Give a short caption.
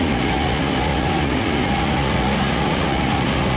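410 sprint car's V8 engine at full race pace on a dirt oval, heard close up through an onboard camera, its pitch rising and falling as the throttle is lifted and reapplied through the turns.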